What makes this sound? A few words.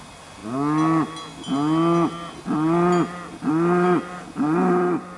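cow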